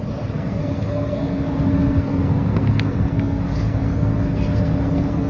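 A steady low engine rumble with a constant hum, holding an even level, and a few faint clicks about three seconds in.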